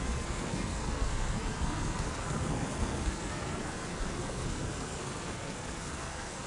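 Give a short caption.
Rainstorm ambience: a steady hiss of heavy rain with low rolling thunder.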